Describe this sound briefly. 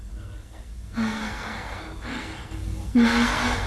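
A person breathing heavily, with several separate gasps and sighs, some with a short falling voiced edge.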